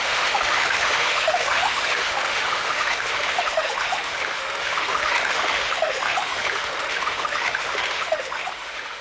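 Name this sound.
stream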